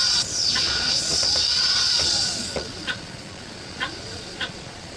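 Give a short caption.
Motorised GoTo telescope mount slewing.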